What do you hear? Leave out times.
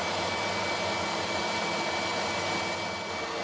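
Harrison 140 lathe running under power, taking a turning cut along a bar.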